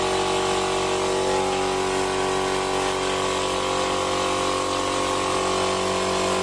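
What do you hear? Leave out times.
AG 2 HP piston air compressor with a 24-litre tank running, its motor and pump giving a loud, steady hum.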